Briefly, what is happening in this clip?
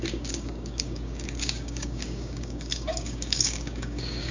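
Fingers peeling the papery skin off a garlic clove: faint, irregular crackling and ticking.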